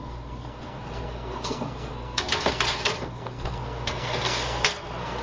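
Kitchen clatter of bakeware and utensils: a run of knocks and scrapes about two seconds in and another around four seconds in, over a steady low hum.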